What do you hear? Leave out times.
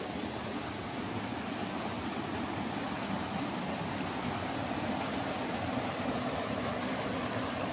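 Rocky stream cascading over boulders: a steady rush of water that slowly grows louder.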